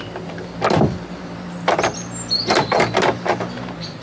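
One sharp knock about a second in, then a quick run of lighter knocks and clicks, over a faint steady hum.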